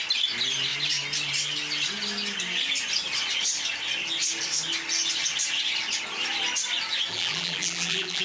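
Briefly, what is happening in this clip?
Many caged budgerigars and cockatiels chattering, chirping and squawking at once, a dense, continuous twittering. Underneath, several low, pitched drones come and go.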